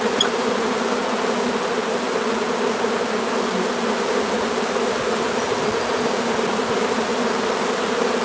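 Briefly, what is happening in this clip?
Honeybees from an opened hive humming steadily, a low even buzz of many bees in the air and on the combs.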